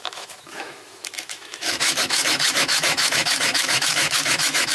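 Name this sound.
file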